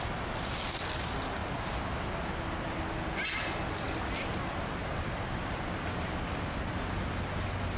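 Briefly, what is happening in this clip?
Outdoor ambience: a steady low background rumble.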